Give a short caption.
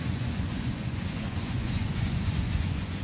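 Freight cars of a mixed freight train (gondolas, tank cars and covered hoppers) rolling past: a steady, loud rumble of steel wheels on rail.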